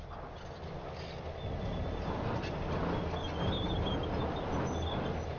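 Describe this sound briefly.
Tanks rolling.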